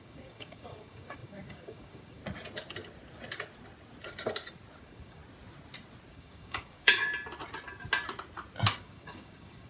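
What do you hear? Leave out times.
Scattered light clicks and taps of hand work on ceiling fan parts and hardware.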